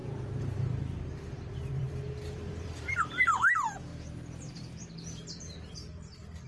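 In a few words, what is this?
oriole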